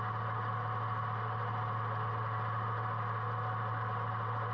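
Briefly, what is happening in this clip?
Oliver tractor engine running steadily under PTO load, driving an Oliver 356 sickle-bar mower as it cuts roadside grass. The mower is working on its newly made wooden pitman arm.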